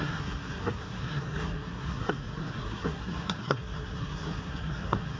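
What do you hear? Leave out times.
Car driving on a wet road in the rain, heard from inside the cabin: steady road and tyre noise with scattered light ticks of raindrops.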